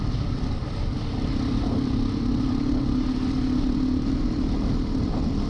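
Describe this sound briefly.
Off-road trail motorcycle engine running on the move, steady and loud, its note rising and falling a little with the throttle, heard close up from a camera mounted on the bike.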